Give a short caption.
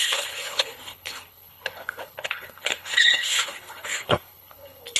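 Many small plastic marbles rolling and clattering down wooden and plastic marble-run tracks, a dense rattle of fine clicks.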